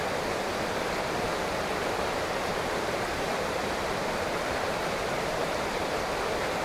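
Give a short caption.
Small woodland creek spilling over a low waterfall.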